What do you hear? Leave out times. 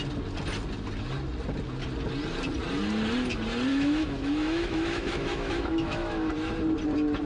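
Nissan Patrol with a Nissan Skyline engine, heard from inside the cab as it drives hard over rough off-road ground. The engine revs rise and fall again and again, with knocks and rattles over the bumps.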